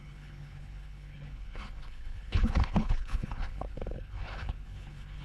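Knocks and clatters of a caught pearl perch being handled in a lip-grip tool on a boat deck, loudest in a burst about two and a half to three and a half seconds in, over a steady low engine hum.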